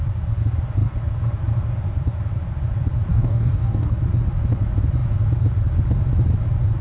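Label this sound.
rumble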